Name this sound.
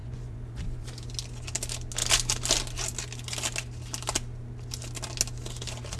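card pack wrapper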